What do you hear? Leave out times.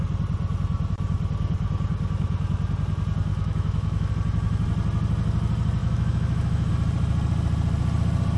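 Kawasaki Vulcan 1700 Voyager's V-twin engine running as the motorcycle rides slowly.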